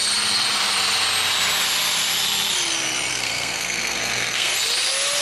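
Corded angle grinder grinding into the rubber lugs of a tractor-pulling tire to sharpen the tread. A steady high motor whine mixed with rubbing grind, its pitch sagging under load and then climbing sharply about four and a half seconds in.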